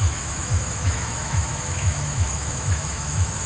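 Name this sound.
insects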